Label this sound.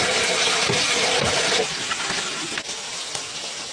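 tamping pole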